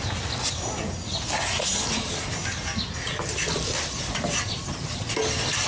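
A young elephant rubbing its body against a wooden fence rail to scratch an itch: faint scraping with scattered light knocks.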